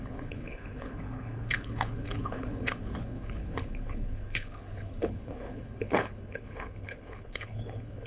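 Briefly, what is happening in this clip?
Close-up chewing of mouthfuls of sesame seeds and other seeds in passion fruit pulp: a dense, irregular run of sharp crunches and crackles as the seeds are bitten and chewed.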